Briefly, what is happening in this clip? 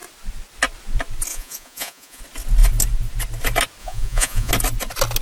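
Screwdriver driving the spring-loaded heatsink screws on an HP Compaq dc7800 Ultra Slim Desktop's CPU cooler: faint scattered metallic clicks and scrapes.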